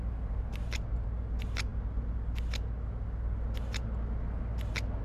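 Air hose chuck pressed onto a car tyre's valve stem in short spurts, giving about nine brief hisses of air, some in quick pairs, roughly one a second, over a steady low hum.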